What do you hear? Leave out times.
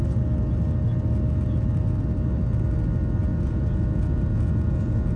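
Boeing 737-800 cabin noise: a steady low roar of the engines and airflow, with a faint constant hum above it.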